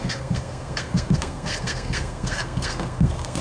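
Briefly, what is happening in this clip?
Marker pen writing on paper: a run of short, faint, irregular strokes as words are lettered by hand.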